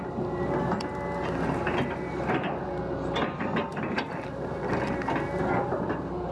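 Hydraulic excavator working, its engine running steadily under a hydraulic whine, with irregular knocks and cracks as the bucket digs and breaks through stumps, roots and woody debris.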